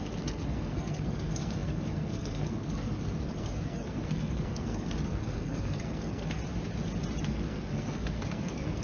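Steady rain falling, an even hiss with many small drop ticks. Near the end the sound cuts out completely for a split second, then comes back.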